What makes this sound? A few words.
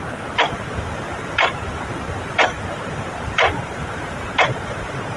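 clock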